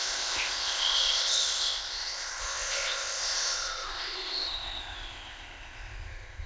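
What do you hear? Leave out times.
Electric angle grinder cutting steel pipe: the motor's whine dips each time the disc bites into the pipe and rises again between cuts.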